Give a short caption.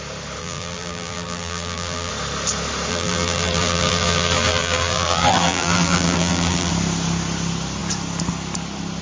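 A motor vehicle passing by.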